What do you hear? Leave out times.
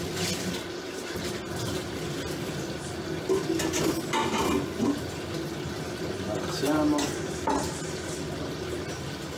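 Washing up at a kitchen sink.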